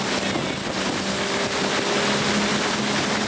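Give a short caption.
Motorboat engine towing a barefoot waterskier.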